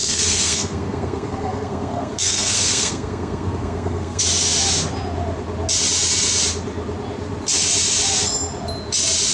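Oriental magpie-robin giving harsh, rasping calls: six noisy, unpitched rasps of about half a second each, spaced about a second and a half apart, over a low steady hum.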